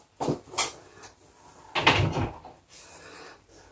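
A heavy coat being handled and hung on a wall hook: a few short knocks and rustles, then a louder half-second rustling thump about two seconds in.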